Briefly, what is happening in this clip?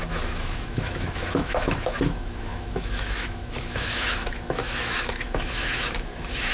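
A spatula stirring homemade liquid laundry soap in a plastic basin: repeated scraping and tapping strokes against the basin.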